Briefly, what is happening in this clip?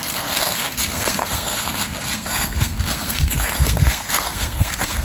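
Footsteps crunching through a thick layer of dry fallen leaves at a walking pace, with a steady crackle from step to step.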